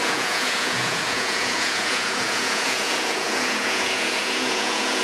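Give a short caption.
High-velocity dog grooming dryer running steadily, blowing air through a flat hose nozzle into wet fur, with a steady motor hum under the rush of air.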